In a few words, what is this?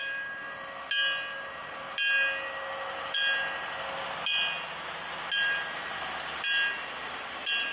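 fire engine bell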